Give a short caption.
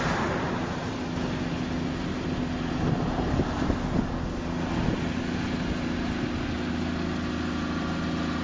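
Diesel engine of the restored 1914 Kubiki Railway railcar Hoji 3 running steadily as the wooden car moves slowly along the track.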